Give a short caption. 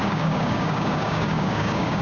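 John Deere 6950 self-propelled forage harvester chopping grass silage under load: a loud, steady machine drone of its engine and cutterhead, with the chopped grass blown out through the spout. A tractor runs alongside.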